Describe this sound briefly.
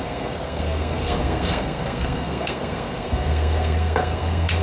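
Scattered light clicks and ticks of small screws and an Allen key being handled while screws are backed out of a plastic mower handle housing.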